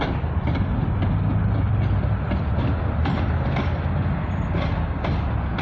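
Tram rolling through a track junction and curve: a steady low rumble with the wheels clacking over rail joints and points, about two or three sharp clicks a second, unevenly spaced.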